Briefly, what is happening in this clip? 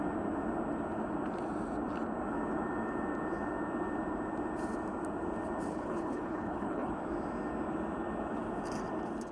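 Boeing 777-300ER's GE90-115B jet engines at taxi power, a steady jet noise with a faint high whine in the first part.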